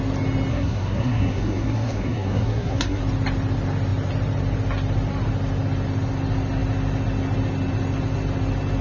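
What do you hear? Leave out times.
Truck engine idling steadily, a constant low hum.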